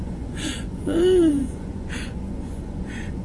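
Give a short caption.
A man breathing in a pause between phrases.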